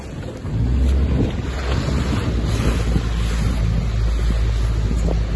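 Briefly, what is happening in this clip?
Wind buffeting the microphone on a moving boat, over the rush of sea water.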